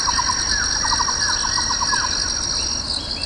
Morning at the roadside in the Bawangling Forest Reserve.
Recorded on Sony PCM-M10 with built-in microphones.
Changjiang Lizuzizhixian, Hainan Sheng, China, 4 April 2017, ~09:00